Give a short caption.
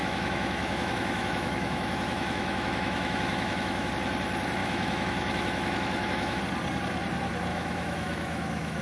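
Diesel locomotive engine idling with a steady low hum.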